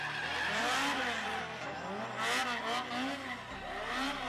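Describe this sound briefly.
Car doing a burnout or donuts: the engine revs up and down in quick repeated swells while the tyres squeal and skid.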